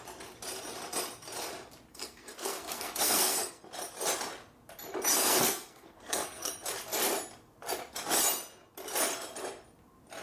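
Metal hand tools and parts clinking and clattering in short, irregular spells as work goes on at the motorcycle's handlebar and clutch lever.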